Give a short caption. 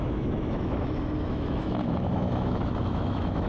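Heavy-duty tow truck's engine running steadily under way while towing a tractor.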